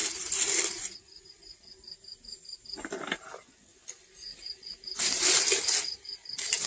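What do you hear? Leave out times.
Crickets chirping in a steady, rapid, even pulsing trill.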